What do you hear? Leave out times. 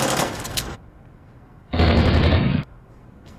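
Film gunfire.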